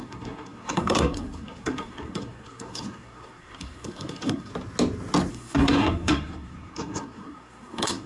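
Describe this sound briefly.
Hands refitting the flame sensor and its wiring inside a gas furnace's burner compartment: scattered clicks, knocks and rubbing of metal parts and wires.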